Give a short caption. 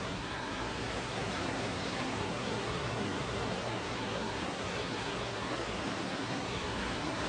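Ocean surf on a sandy beach: low waves breaking and washing in, a steady rushing hiss that swells and eases gently.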